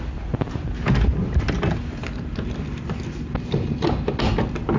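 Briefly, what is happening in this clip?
Clicks, rattles and knocks of a glass-paned French door being unlatched and opened.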